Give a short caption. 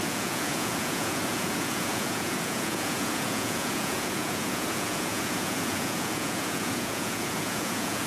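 Debris flow of muddy slurry and stones moving down a moraine slope, a loud, steady rushing noise with no let-up.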